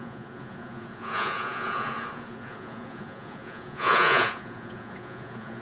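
Breath sounds from a person close to the microphone: a softer rushing breath about one and a half seconds in, then one short, loud, sharp burst of breath about four seconds in.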